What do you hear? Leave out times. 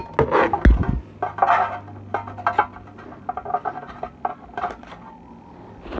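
Handling noise: a run of irregular knocks, clinks and rustles as a metal Pokémon card tin and cards are moved about.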